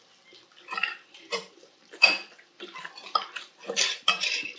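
Metal spoon clinking and scraping against a small ceramic bowl while scooping food, about six separate sharp, ringing clinks.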